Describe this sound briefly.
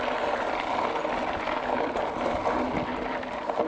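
Tyres of a Trek Fuel EX 5 29er mountain bike rolling and crunching over loose gravel, a continuous rough noise with scattered clicks and rattles from the bike.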